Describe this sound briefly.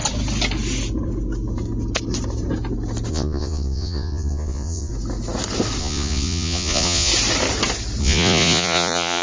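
2008 Mitsubishi Endeavor's 3.8-litre V6 running at low speed over a rough dirt trail, with scattered knocks and rattles from the body.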